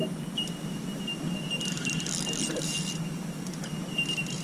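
Fishing reel ticking rapidly in two short spells, about one and a half seconds in and again near the end, as line is worked against a hooked fish. A thin, steady high whine runs underneath.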